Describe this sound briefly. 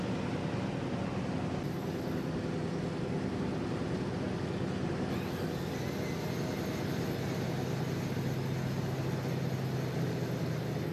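Wright Continental R975 C4 nine-cylinder radial engine of an M4A1 Sherman tank running loudly and steadily, just after startup.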